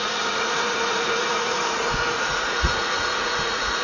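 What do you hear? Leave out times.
GM LS V8 engine cranked over by its starter motor without firing, with the valve cover off.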